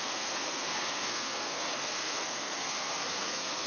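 Fast, muddy floodwater rushing and churning through a rocky river channel, a steady loud roar that doesn't let up.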